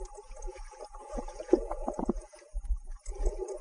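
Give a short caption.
Wind buffeting the camera microphone in irregular low rumbles.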